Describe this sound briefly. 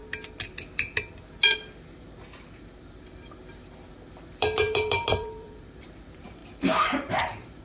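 Metal fork stirring and scraping a spice-and-oil paste in a cut-glass bowl, clinking against the glass.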